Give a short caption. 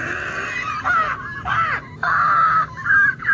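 A man's high-pitched, wheezing laughter, coming in stretches with short breaks.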